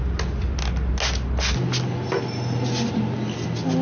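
Light handling noise around a clock's glass cover being polished and then wiped with a cloth. A handful of sharp clicks fall in the first two seconds or so, followed by soft rubbing.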